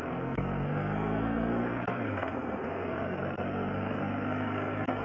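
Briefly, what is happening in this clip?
Motorcycle engine running under way.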